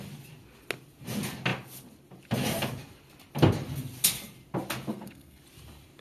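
Irregular knocks, bumps and scraping of things being handled and set down, with the sharpest knocks a little past the middle.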